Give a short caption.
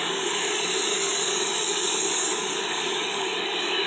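Sikorsky S-92A helicopter running on the ground, its twin turboshaft engines and turning rotors making a loud, steady, even rush of sound.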